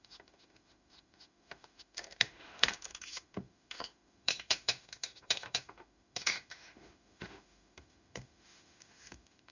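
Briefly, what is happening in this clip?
Old Shimano Calcutta Conquest 400 baitcasting reel: the spool free-spinning with the brake off.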